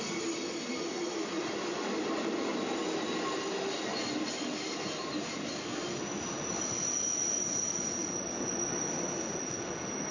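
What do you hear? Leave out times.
Metre-gauge Rhaetian Railway passenger train rolling past close by on a curve: a steady rumble of wheels on rails.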